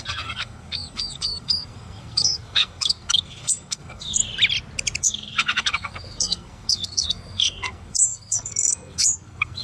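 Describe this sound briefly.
Asian glossy starling singing: a rapid, varied string of short high whistles, chirps, rising and falling glides and buzzy chattering notes, kept up without a break.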